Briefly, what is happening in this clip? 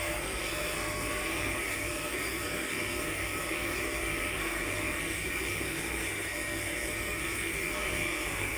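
Electric hair clipper buzzing steadily as it cuts hair along the temple and sideburn.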